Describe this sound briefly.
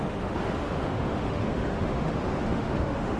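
Ocean surf washing and breaking, loud and steady, with wind buffeting the microphone.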